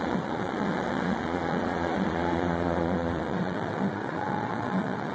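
Steady outdoor rush of a plaza fountain's falling water mixed with road traffic, with a low rumble that fades out about three and a half seconds in.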